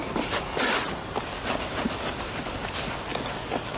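Hands working groundbait in a plastic bucket: a rustling crunch about a second in, then a few short soft knocks and pats.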